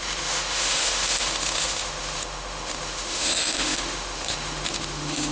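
A hand-held bundle of dry tinder and twigs crackling and rustling as it catches fire, with a scatter of sharp snaps.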